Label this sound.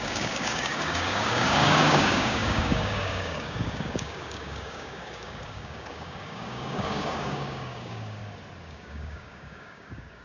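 4WD engine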